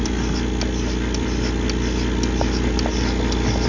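Vevor electric milking machine's vacuum pump running with a steady hum and faint light ticking, the teat cups held in hand and not yet on the teats.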